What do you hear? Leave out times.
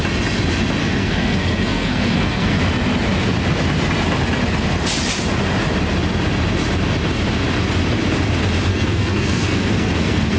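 Union Pacific freight train's cars, mostly covered hoppers, rolling steadily past at close range: a continuous rumble and rattle of steel wheels on rail. A few brief sharp sounds stand out.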